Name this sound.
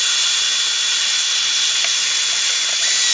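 cordless drill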